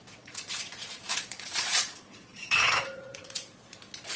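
Plastic biscuit wrappers crinkling as they are opened and handled. About three seconds in there is one loud clink on a glass mixing bowl, which rings on briefly.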